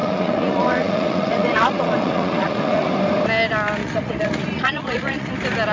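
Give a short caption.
A woman talking, her words partly buried under a loud, steady noise that runs throughout, with a thin steady tone in it.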